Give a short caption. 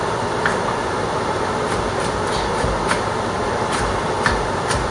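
Steak strips sizzling in a frying pan, a steady hiss. On top of it a knife knocks on a cutting board about a dozen times at an uneven pace as green peppers are sliced.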